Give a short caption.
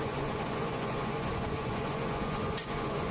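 Steady loud hum of industrial air compressors running.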